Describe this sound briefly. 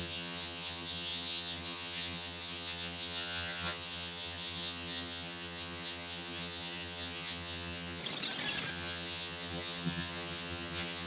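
Rural field ambience: a steady high-pitched chorus of rapid chirping from wild creatures, with a few faint short calls and an occasional light click.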